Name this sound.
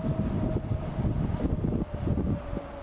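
train horn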